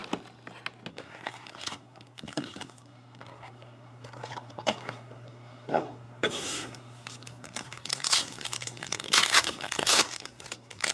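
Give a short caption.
Foil wrappers of Panini Certified hockey card packs crinkling as they are pulled from the box, stacked and handled, in irregular bursts of crackling.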